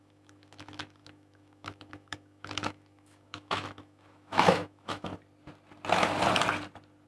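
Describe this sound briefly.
A cardboard parcel being torn open by hand and a plastic bag of Christmas decorations pulled out: tearing cardboard and crinkling plastic in irregular bursts, with sharp clicks.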